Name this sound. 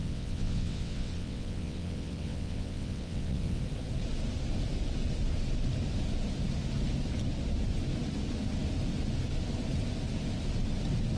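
background noise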